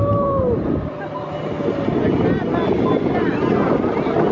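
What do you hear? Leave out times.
Expedition Everest roller coaster train rolling along its track, a steady rumble with wind on the microphone.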